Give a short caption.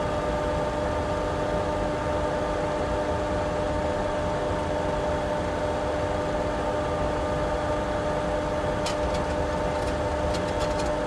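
Steady cockpit noise of a Boeing 737 Classic full flight simulator: the simulated engine and airflow sound running at a constant pitch with a few held tones.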